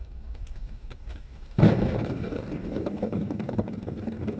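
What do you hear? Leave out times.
Longboard's 6-inch wheels rolling over a wooden plank footbridge.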